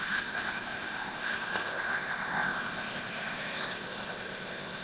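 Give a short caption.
Panasonic countertop blender switched on and running at a steady pitch as it purées sauce ingredients into a liquid.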